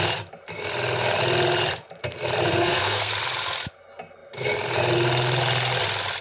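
Hollowing tool cutting the end grain of a fairly dry magnolia blank spinning on a wood lathe: a rough scraping cut in several passes of one to two seconds with short breaks between, over the steady hum of the lathe motor. The cutting stops shortly before the end.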